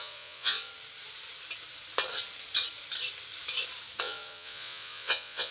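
Sliced onions sizzling in oil in a wok as a metal spatula stirs them, scraping and knocking against the wok at irregular intervals, about once a second. The wok rings briefly after the sharper strikes.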